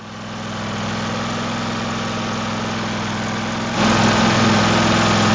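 Small engine of a wood-gas generator set running steadily, fading in at the start and getting louder about three and a half seconds in.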